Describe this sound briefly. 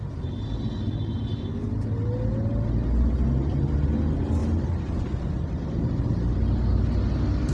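Steady low rumble of engines and tyres in slow, heavy road traffic, with a cargo truck close by.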